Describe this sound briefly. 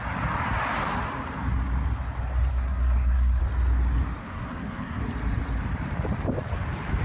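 Wind rumbling on the microphone and road noise while riding a bicycle.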